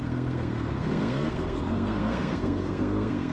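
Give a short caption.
A 2009 Honda CRF450X dirt bike's single-cylinder four-stroke engine, revving up and down over and over as it is ridden.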